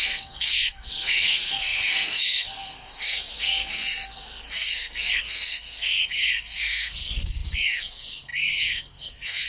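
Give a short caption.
Fledgling common starlings begging to be fed by their parents.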